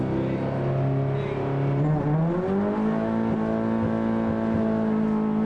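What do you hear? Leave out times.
Rally car engine heard from inside the cabin, running at steady raised revs.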